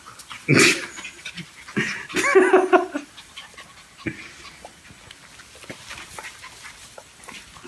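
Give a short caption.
Two puppies play-fighting.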